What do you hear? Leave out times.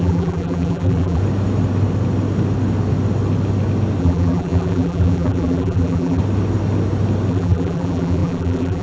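Cabin noise of an ATR 42-600 turboprop in flight. The Pratt & Whitney PW127 engine and six-bladed propeller just outside the window make a steady drone with a strong low hum.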